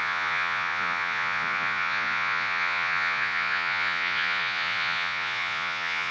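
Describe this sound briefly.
Container freight train rolling past.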